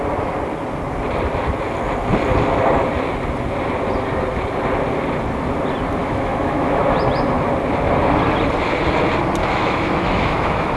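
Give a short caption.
Wind rushing over the microphone of a bike-mounted camera while riding, mixed with the rumble of bicycle tyres on asphalt.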